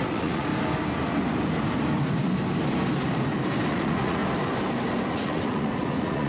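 Diesel-electric locomotive and passenger carriages rolling along the platform: a steady, loud engine and wheel rumble on the rails, with a faint high-pitched wheel squeal about three seconds in.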